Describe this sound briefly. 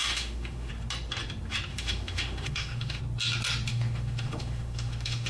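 Hand tools and steel bolts clicking and clinking against metal while a timing chain guide is fitted and its bolts are run in and snugged with a ratchet, in a few short clusters over a steady low hum.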